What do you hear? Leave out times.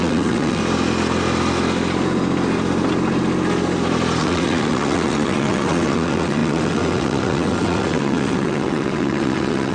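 Kubota B2601 compact tractor's three-cylinder diesel engine running steadily while the tractor works the soil around a stump.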